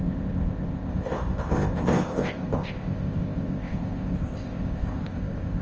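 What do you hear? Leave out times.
Heat deflection and Vicat softening point test apparatus running with a steady hum.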